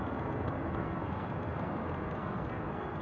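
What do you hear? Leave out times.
Steady city traffic noise, an even rumble and hiss of vehicles with no single event standing out.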